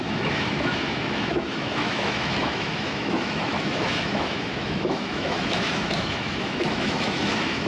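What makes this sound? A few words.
train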